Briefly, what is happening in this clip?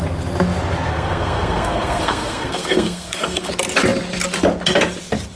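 Hand work on a car's intercooler charge pipe.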